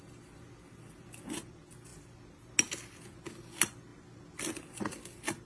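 A knife blade scraping a green powder coating off a small round food item on a ceramic plate: a handful of faint, short scrapes and clicks of steel on food and china, over a low steady hum.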